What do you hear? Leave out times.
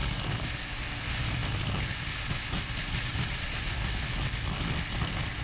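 A Hyosung race motorcycle's engine running hard at racing speed, with wind rushing over the rider's chest-mounted camera.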